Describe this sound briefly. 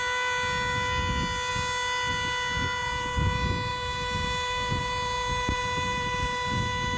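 Two control-line combat planes' small two-stroke model engines running at high revs.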